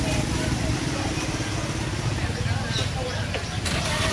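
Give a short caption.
Busy street-market ambience: overlapping chatter of vendors and shoppers over a steady low rumble of passing motorbikes.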